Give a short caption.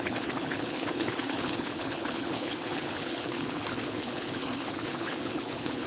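Thick tomato stew simmering in a frying pan: a steady bubbling hiss dotted with small pops.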